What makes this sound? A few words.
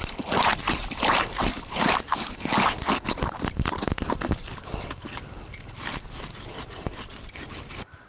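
fish scraping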